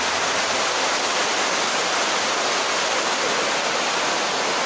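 Mountain river rushing over boulders in a rocky gorge: a steady, even rush of water.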